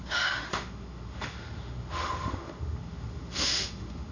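A woman's breathy exhales and gasps, one about half a second in and a longer, hissier one near the end, with a couple of small clicks in between.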